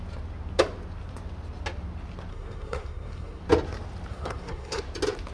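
Irregular knocks and clicks as a dryer vent hood is handled and fitted against the house siding, two of them sharper, about half a second in and about three and a half seconds in. A steady low rumble runs underneath.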